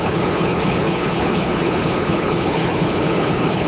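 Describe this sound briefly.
Steady, loud drone of a ship's engine-room machinery running, with a thin constant whine above it.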